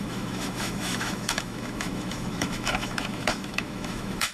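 Scattered sharp clicks and ticks of the plastic-edged bottom cover of an MSI GT72 Dominator laptop as fingernails pry at its rear lip to unclip it. Three louder clicks come about a second and a half, three and a half and four and a half seconds in.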